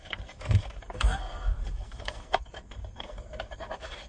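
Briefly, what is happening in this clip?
Dash cam cable being handled and pushed into the headliner and trim around the rearview mirror: irregular light clicks, taps and scratches of wire and plastic.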